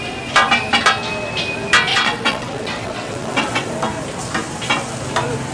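Chicken pieces sizzling on a large flat iron tawa, with metal spatulas clanking and scraping against the griddle in quick clusters of sharp strikes, some ringing briefly.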